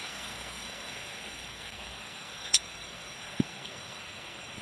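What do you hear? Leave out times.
Hot loam casting moulds, freshly poured with bronze, quenched in a bucket of water.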